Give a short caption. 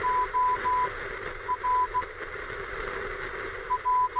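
Morse code: a single high beep keyed in short and long pulses in irregular groups, over steady radio static.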